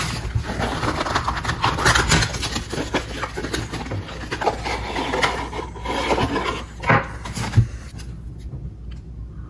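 A stack of trading cards being lifted from a cardboard box and handled: soft rubbing and scattered light clicks and taps of cards against each other, with one sharper tap about three quarters of the way in, then quieter handling.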